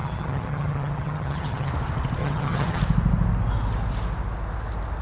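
Wind buffeting the microphone in a fluttering low rumble, strongest about two and a half seconds in, over the steady rush of a shallow river flowing over stones.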